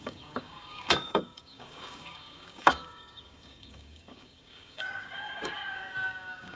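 Several sharp knocks in the first half, like a blade striking a wooden chopping board. A rooster crows once in one long call, starting about three-quarters of the way in.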